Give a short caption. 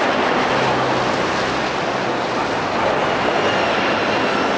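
Alexander Dennis Enviro500 double-decker diesel buses driving past close by in heavy city traffic: a steady, loud traffic noise with a low engine hum.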